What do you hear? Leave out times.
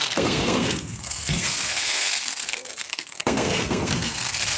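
Fireworks display going off: dense crackling from many small bursts.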